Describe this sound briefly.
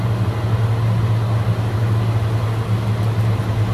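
Aircraft cabin noise in flight.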